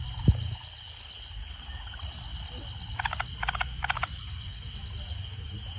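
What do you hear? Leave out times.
Night chorus of insects with a steady high trill, and a frog calling in short runs of three to five quick notes, several times.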